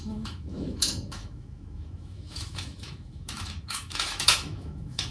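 Adjustable metal washing-machine stand being handled and shifted on a stone floor: its steel frame and caster wheels give irregular light clicks and knocks.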